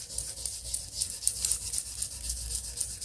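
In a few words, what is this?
paper rubbing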